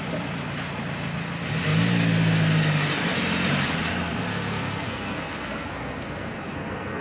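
A motor vehicle engine passing by over a steady background hum. Its low drone swells about one and a half seconds in and fades away over the next few seconds.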